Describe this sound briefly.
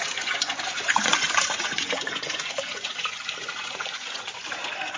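Water from an outdoor tap pouring into a steel tub already full of water.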